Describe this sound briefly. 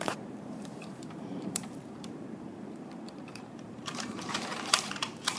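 Lego train running along plastic track with a steady low whir.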